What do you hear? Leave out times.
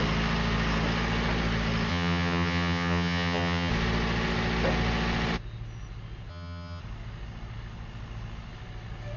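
Diesel engine of a John Deere backhoe loader running while its bucket digs into rocky soil.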